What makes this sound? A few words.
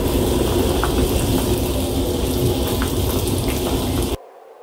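boiling stew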